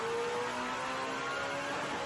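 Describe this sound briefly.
Supercharged Ford Mustang V8 revving in the engine bay.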